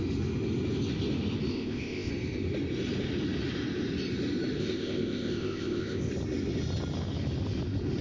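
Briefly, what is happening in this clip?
Freight train of coal gondola cars rolling past: a steady low rumble of steel wheels on rail, with intermittent high screeching from the wheels.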